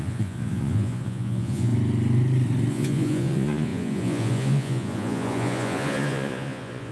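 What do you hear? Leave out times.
A motor vehicle's engine running, its pitch rising and falling.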